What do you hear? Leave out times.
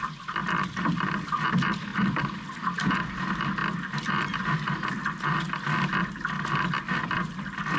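Water rushing and splashing along an outrigger canoe's hull, with the splash of paddle blades entering and pulling through the water as the crew strokes.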